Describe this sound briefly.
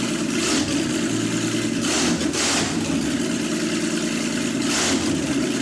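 Jaguar XJS V12 running on open exhaust, its downpipes removed so it exhausts straight from the manifolds, unmuffled.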